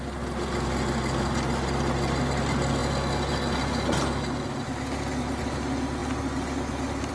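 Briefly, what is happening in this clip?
Compact tractor's engine running at a steady pitch under load, driving a rear-mounted rotary tiller that churns through the garden soil.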